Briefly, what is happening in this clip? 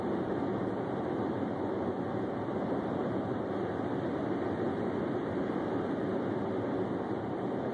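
Steady road noise inside a car cabin while driving on a highway: tyres on the pavement and engine hum, unchanging throughout.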